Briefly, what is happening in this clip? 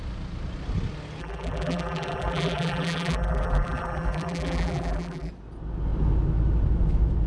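A car drives past on the street.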